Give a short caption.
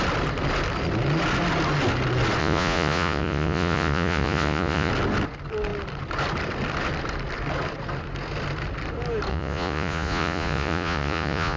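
A car's engine running hard, with heavy road and wind noise, heard loud from inside the car, its pitch rising and falling now and then.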